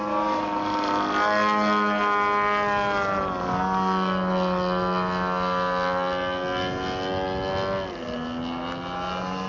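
Engine and propeller of a radio-controlled aerobatic model airplane flying overhead, running loud and steady, its pitch rising and falling as it climbs and dives. The pitch drops sharply about three and a half seconds in and again near the end.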